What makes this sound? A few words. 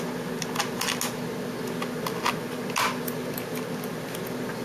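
screwdriver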